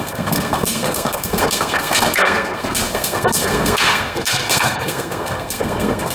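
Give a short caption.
Horse's hooves striking the sand and dirt floor of a riding arena in an irregular run of thuds.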